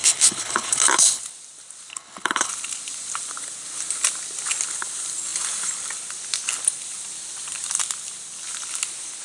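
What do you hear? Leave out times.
Footsteps crunching through dry leaf litter, with rustling and scraping from the hand-held camera being moved.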